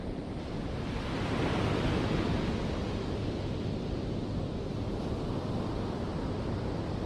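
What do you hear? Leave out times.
Ocean surf breaking on a sandy beach: a continuous wash of waves.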